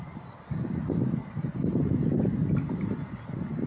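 Wind buffeting the camera microphone: an uneven, gusty low rumble that drops away briefly about half a second in, then picks up again.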